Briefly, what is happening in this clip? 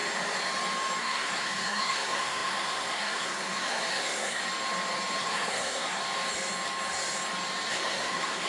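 Dyson V6 Absolute cordless stick vacuum running steadily with its small hard-floor head on a laminate floor: a steady high whine over a rushing airflow.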